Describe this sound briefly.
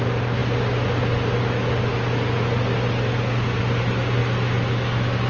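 Steady mechanical hum with an even hiss over it, unchanging throughout, like a fan or motor running in the room.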